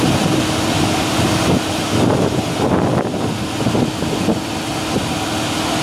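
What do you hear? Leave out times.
JR Freight EF210 electric locomotives standing with their equipment running, a steady hum and noise, with scattered light knocks.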